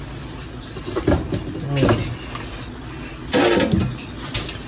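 Kitchen handling noises as dishes and utensils are moved on the counter: a knock about a second in, then a sharp clatter about three and a half seconds in, the loudest sound.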